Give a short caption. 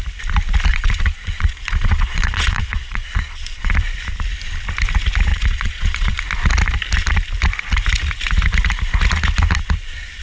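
Handlebar-mounted action camera rattling loudly in its mount as a mountain bike descends a dirt trail: a dense, continuous clatter of clicks over a low rumble of tyres and wind on the microphone.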